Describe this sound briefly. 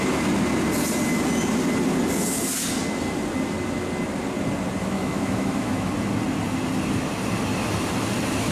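A General Electric E42C electric locomotive and its passenger coaches move along the platform with a steady loud rumble of wheels on rail.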